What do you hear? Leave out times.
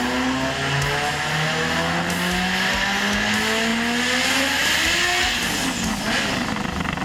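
Mazda rallycross car's engine making a power run on a chassis dyno, its wheels driving the rollers.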